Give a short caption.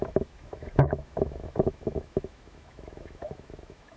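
Water noise heard through a submerged camera's housing: irregular muffled clicks, knocks and gurgles over a low rumble.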